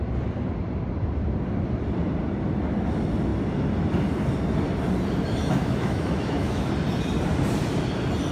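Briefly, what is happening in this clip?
New York City subway train pulling into the station.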